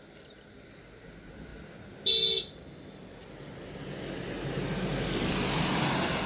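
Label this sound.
vehicle horn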